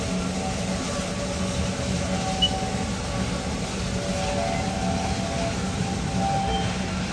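Narrow-gauge steam train rolling past: a steady rumble of wheels on the rails, with short squeaking tones now and then.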